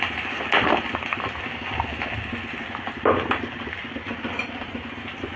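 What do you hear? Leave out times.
Mashed potatoes frying in hot oil in a metal kadhai, with a steady sizzle.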